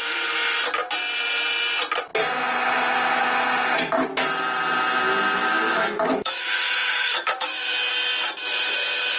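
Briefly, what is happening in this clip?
Metal lathe running with a steady gear whine while it cuts an external thread on a steel shaft with a threading insert.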